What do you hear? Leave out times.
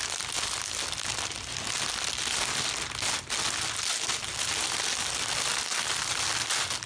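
Plastic mailer bag and clear plastic garment wrapping crinkling and rustling as they are handled and opened.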